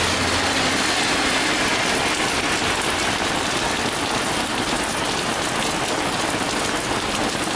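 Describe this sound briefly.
Heavy rain pouring onto a flooded asphalt street: a dense, steady hiss of drops splashing on water and pavement.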